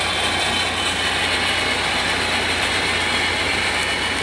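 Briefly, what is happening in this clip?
Sound decoders in HO-scale diesel locomotives playing a steady diesel engine sound through their small speakers, with a high whine that wavers up and down in pitch.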